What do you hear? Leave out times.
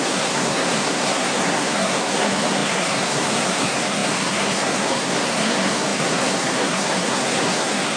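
Mountain stream rushing over boulders and down a small waterfall: a loud, steady hiss of churning white water.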